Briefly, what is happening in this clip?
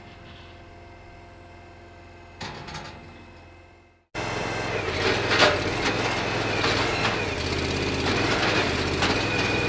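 Engine-driven hydraulic power unit of a steel squeeze chute running steadily, with loud clanks and bangs of the steel gates being worked.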